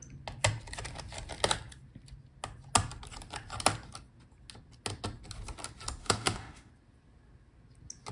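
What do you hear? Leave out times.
Small screwdriver taking out a laptop's heatsink and fan screws: scattered light, irregular clicks and ticks of the bit on the metal screws.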